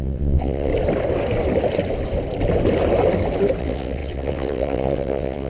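Dragon boat paddles splashing and churning through the water as the crew strokes hard, a steady rush of water that picks up about half a second in.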